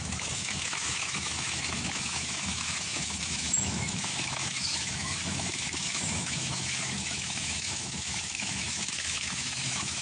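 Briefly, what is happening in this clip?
Industrial shredding or crushing machine running steadily as it grinds through material.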